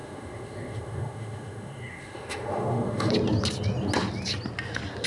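Tennis ball struck by a racket on a forehand, a sharp pop about three and a half seconds in, followed about a second later by a fainter pop. Faint outdoor ambience with bird chirps underneath.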